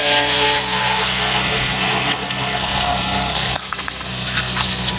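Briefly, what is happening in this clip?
Ansmann Lugano RC runabout running at speed: the steady whine of its Kyosho AP-29-type electric motor and the hum of its drive shaft, which the owner says vibrates badly.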